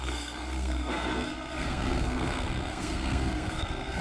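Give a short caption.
Align T-Rex 700 DFC electric RC helicopter flying aerobatics: rotor blades whooshing over the steady whine of the motor and gears.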